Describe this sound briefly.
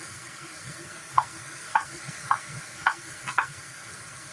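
Kitchen knife cutting potato on a wooden chopping board.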